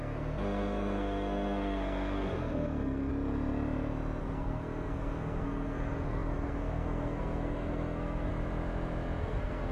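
Honda CBR250 sport-bike engine under way, heard through a helmet microphone, with road and wind noise. The engine note changes about half a second in and again around two and a half seconds in as the bike pulls away, then runs steadily at cruising speed.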